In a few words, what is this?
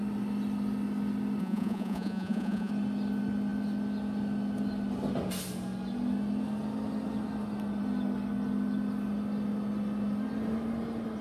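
garbage truck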